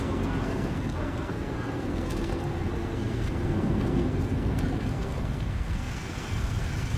Castello, Venise, Italie - People in Venezia
People in Venezia, near the Biennale, Zoom H6